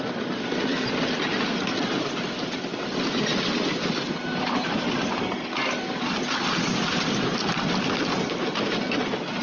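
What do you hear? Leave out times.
Caterpillar tracked excavator running as it tears into a wood-framed building.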